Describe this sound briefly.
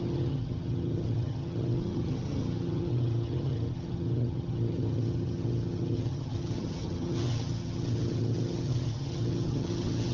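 Cabin sound of a Cessna 414's twin piston engines droning steadily, the hum wavering as the two propellers beat against each other.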